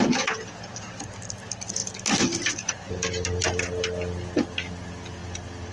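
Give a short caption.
Screwdriver and loose screws clicking and rattling on a flat-screen TV's sheet-steel board bracket, with knocks and scrapes as a circuit board is worked free and handled. The sharp metallic clicks come in scattered clusters.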